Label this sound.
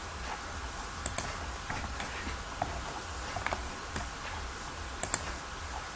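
computer mouse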